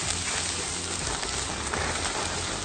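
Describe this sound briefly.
Beef burger patties sizzling over a charcoal grill, with a steady hiss and scattered crackles of fat dripping onto the coals.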